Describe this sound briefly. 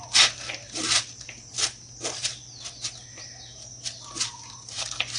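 Wet coffee beans scraped by hand out of a wire-mesh strainer and dropping into a plastic bowl: faint, irregular clicks and rustles.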